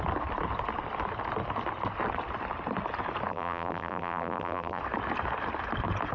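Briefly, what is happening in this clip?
Rain falling on wet ground: a steady patter with irregular sharper taps scattered through it.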